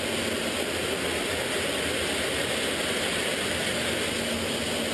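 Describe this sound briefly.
Jet Provost's Rolls-Royce Viper turbojet and airflow heard inside the cockpit in flight.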